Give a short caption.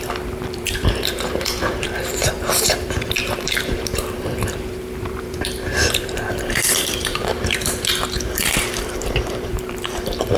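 Close-miked eating.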